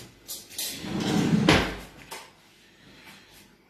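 Kitchen cutlery drawer being handled and pushed shut: a few knocks, then a rattling slide ending in a thump a little under two seconds in.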